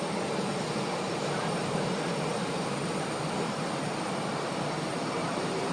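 Steady, even noise of jet airliner engines running on the airport apron.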